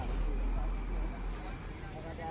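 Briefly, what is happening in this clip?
Road traffic on a busy street.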